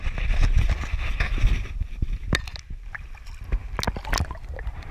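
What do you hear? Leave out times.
Handling noise from a camera being swung about over the water.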